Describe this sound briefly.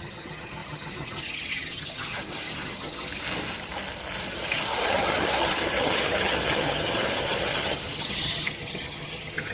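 Water jetting from a thin hose onto a small toy car in the grass.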